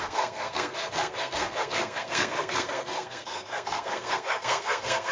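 Japanese Ryoba pull saw cutting through the end of a wooden turning, in quick even strokes several times a second.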